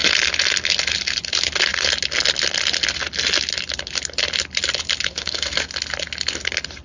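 Plastic fruit-snack pouch crinkling and tearing as it is worked open by hand, a dense run of crackles that stops shortly before the end.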